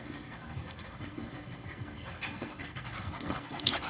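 A dog panting softly while playing, with a few faint scuffles near the end.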